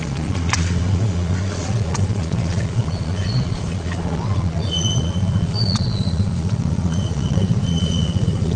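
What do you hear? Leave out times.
Steady low outdoor rumble, like distant road traffic.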